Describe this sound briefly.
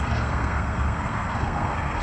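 Birds chirping on and off in short high calls over a low steady rumble.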